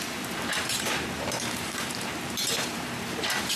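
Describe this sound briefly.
Oil sizzling steadily on a flat griddle as veggie-and-egg pancakes fry, with a metal spatula and tongs repeatedly scraping and clinking against the griddle and the square metal pancake rings.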